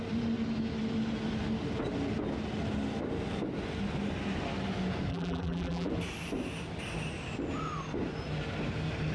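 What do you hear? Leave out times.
Kintetsu 5820 series electric train pulling slowly into a station: its wheels click over rail joints, growing louder as it comes alongside. A steady motor hum steps down in pitch as the train brakes.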